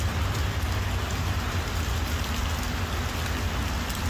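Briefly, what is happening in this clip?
Steady light rain, with scattered small drop ticks, over a low, steady rumble.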